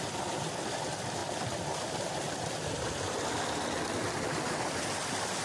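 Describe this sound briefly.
Water gushing steadily from a tubewell's plastic outlet pipe and splashing into the tank below, an even, unbroken rush.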